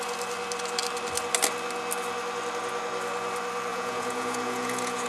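Scissors snipping a sheet of plastic dry-film solder mask, with light crinkling and rustling of the film as it is handled; small scattered clicks over a steady hum.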